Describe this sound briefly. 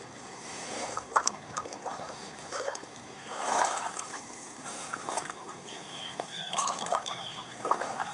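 A person wading in shallow lake water at the shore, boots sloshing and splashing in irregular bursts.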